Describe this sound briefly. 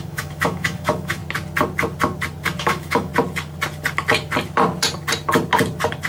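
Shredded green papaya being stirred and tapped in a wooden mortar with a plastic spoon.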